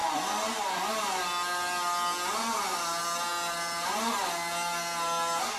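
Two-stroke competition chainsaw revved up and down a few times, then held at full throttle at a steady high pitch for about four seconds with two brief wobbles. Its pitch falls away as the throttle is released near the end.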